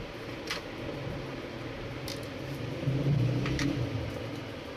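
A few faint clicks of a screwdriver working the screws that hold a monitor's power board in its sheet-metal chassis, with a brief low hum a little after halfway.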